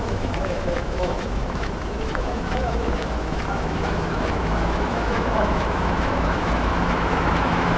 Rijeka, Croatia, Sub-zero SOund Walking - Sub-zero SOund Walking
January 2017